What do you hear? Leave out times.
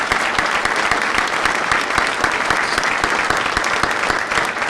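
An audience applauding steadily, with a run of sharp, close individual claps from the person at the podium microphone on top.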